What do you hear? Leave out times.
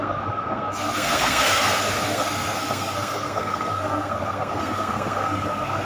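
Steady background hiss with a constant high-pitched hum.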